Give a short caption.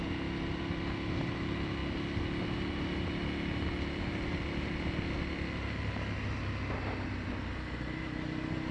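Aprilia Tuono motorcycle engine running steadily at road speed, heard from on the bike.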